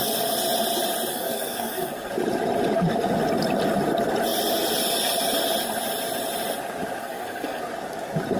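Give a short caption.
Scuba diver breathing underwater through a regulator.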